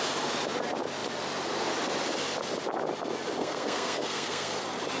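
Wind rushing over the microphone and water splashing along the hull of a moving boat, over the steady low drone of the boat's engine. There are a few sharper splashes or gusts about a second in and around three seconds in.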